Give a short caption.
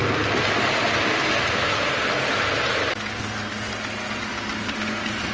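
Märklin H0 model freight train running on model track: a steady rolling noise with rapid fine clicking and a low hum.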